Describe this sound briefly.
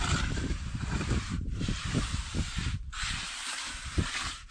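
Steel trowel scraping and smoothing wet cement mortar onto a concrete water-tank rim in repeated, irregular strokes with short pauses between them, and a low rumble that comes and goes underneath.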